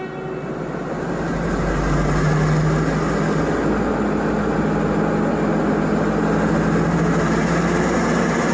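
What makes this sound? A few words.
train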